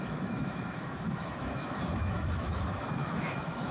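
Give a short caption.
Freight wagons loaded with shipping containers rolling over the rails, a steady rumble with clicks and knocks from the wheels.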